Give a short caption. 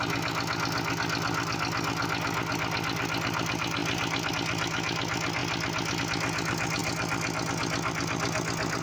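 Single-cylinder diesel engine of a two-wheel walking tractor running steadily, with an even beat.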